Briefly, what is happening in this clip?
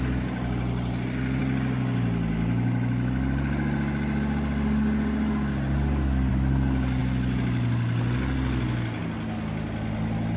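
Off-road vehicle's engine working hard up a muddy dirt track, its revs rising and falling again and again.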